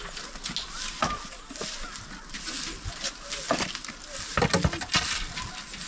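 Wooden sticks knocking together as firewood is handled and stacked against a tree trunk: single sharp knocks about a second in and about three and a half seconds in, then a quick cluster of knocks a second later.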